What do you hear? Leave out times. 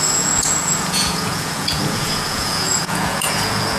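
A metal spoon clicking faintly against a ceramic soup bowl a few times while soup is eaten, over a steady low hum.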